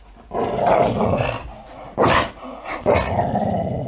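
A dog growling and grumbling with a tennis ball held in its mouth: one long rough stretch starting about half a second in, then several shorter bursts.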